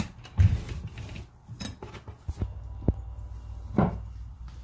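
Rolling pin rolling out pastry dough on a stone countertop, knocking against the counter several times; the loudest knocks come about half a second in and at about four seconds.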